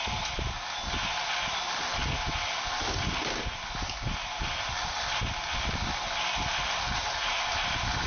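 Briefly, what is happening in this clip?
Battery-powered toy steam train on a plastic track.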